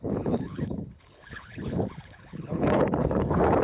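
Hooked largemouth bass thrashing and splashing at the water's surface near the bank, in irregular bursts, loudest in about the last second as it shakes free of the hook.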